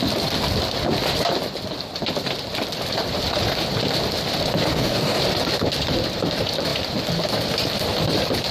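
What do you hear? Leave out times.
Hailstones about the size of quarters pelting the pavement, lawn and nearby surfaces: a dense, steady clatter of countless small ticks and knocks.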